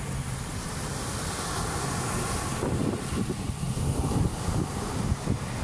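Wind buffeting the microphone in gusts over the wash of waves breaking on a sandy shore.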